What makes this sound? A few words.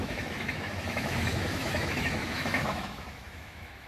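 train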